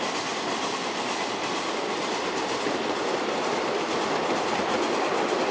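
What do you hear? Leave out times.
Ride-on live-steam miniature train running on a climb.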